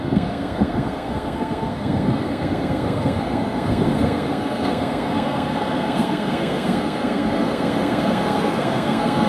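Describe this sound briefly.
Indian Railways WAG-9 electric freight locomotive hauling freight wagons past, with rolling wheel noise and a steady mid-pitched whine that both grow louder as it draws level.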